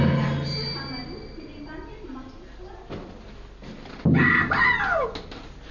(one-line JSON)
{"title": "stuttgart, old castle, landesmuseum", "date": "2010-06-20 14:35:00", "description": "inside the old castle museum - here an exhibition for kids\nsoundmap d - social ambiences and topographic field recordings", "latitude": "48.78", "longitude": "9.18", "altitude": "252", "timezone": "Europe/Berlin"}